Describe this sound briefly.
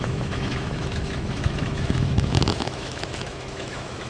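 Wire shopping cart rolling across an asphalt parking lot, its wheels and basket rattling in a steady rumble.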